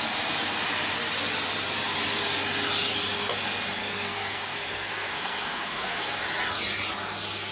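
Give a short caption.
Taski Vento 8 commercial vacuum cleaner running steadily as its floor tool is pushed over a hard floor, with a few brief knocks.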